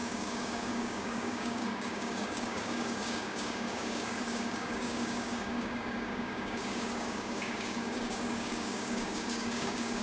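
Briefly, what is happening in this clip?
Pool water pump running steadily with water rushing, a constant low hum with a thin high whine held over it.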